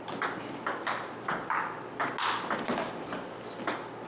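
Table tennis rally: the ball clicking off the paddles and bouncing on the table, about three hits a second, with one louder hit midway, and a short high squeak about three seconds in.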